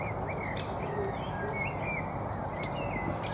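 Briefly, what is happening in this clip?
Small birds chirping, many short quick calls, over a steady low outdoor background noise.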